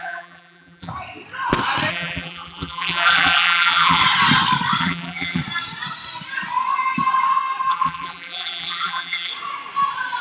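Basketball bouncing on a hardwood gym floor as it is dribbled, with the short bounces densest a few seconds in. Over them, many spectators' and players' voices overlap, loudest around the middle.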